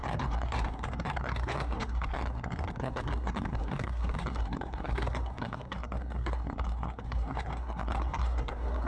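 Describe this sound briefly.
Wind rushing over a bicycle-mounted action camera's microphone while riding on asphalt, a steady low rumble with many small knocks and rattles.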